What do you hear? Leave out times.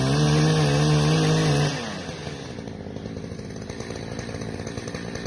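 Chainsaw cutting at the base of a tree trunk, the engine note rising and falling as the cut goes.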